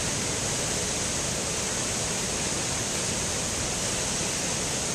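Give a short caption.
Great Falls of the Passaic River.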